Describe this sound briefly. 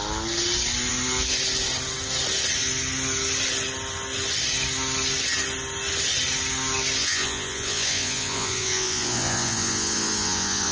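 Battery-powered weed eater with a cutting blade: its electric motor whines steadily.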